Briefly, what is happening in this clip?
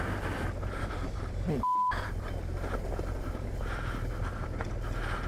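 Honda Transalp adventure motorcycle engine running at low speed over a rough, rocky dirt track, with tyre and gravel noise.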